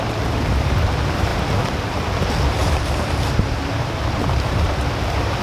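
Heavy rain falling steadily: a dense, even hiss over a low rumble.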